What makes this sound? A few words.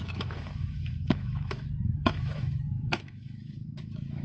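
hoe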